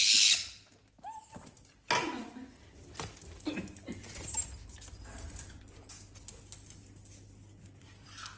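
A white-bellied caique and a small white dog at close quarters: a harsh, noisy squawk right at the start (the loudest sound), then a few shorter calls that slide in pitch and light sniffing, scrabbling and pattering on the floor.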